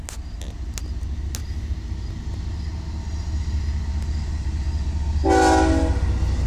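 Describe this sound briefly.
CN freight train's diesel locomotive approaching with a low rumble that builds steadily.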